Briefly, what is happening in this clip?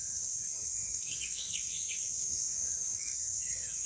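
Forest ambience: a steady high drone of insects, birds chirping now and then, and a few sharp crackles from the campfire.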